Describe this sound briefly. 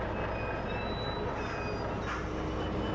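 Chicken transport lorry's engine running as it rolls slowly, a steady low rumble with several short high squeaks over it.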